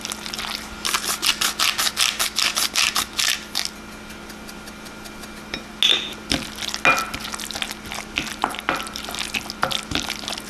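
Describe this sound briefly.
Kitchen knife cutting vegetables, asparagus among them, on a wooden cutting board.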